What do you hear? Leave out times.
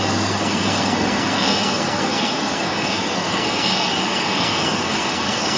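Oster A-5 electric animal clippers running with a steady motor hum while being worked through a Brittany spaniel's coat.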